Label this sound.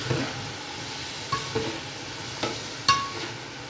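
frying food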